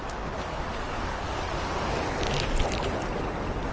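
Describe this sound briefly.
Small waves washing and splashing against granite jetty boulders.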